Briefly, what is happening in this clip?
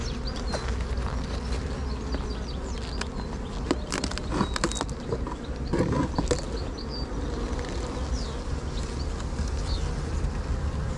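Honeybees buzzing around an opened hive, a steady hum throughout.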